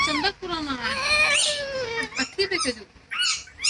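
Drawn-out, wordless vocal sounds that glide up and down in pitch, broken by a short gap about half a second in and fading after about three seconds.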